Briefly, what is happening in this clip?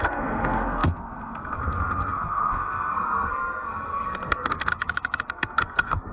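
Fat-tire electric bike riding on pavement: a steady electric motor whine that rises in pitch as the bike picks up speed, over road and wind noise.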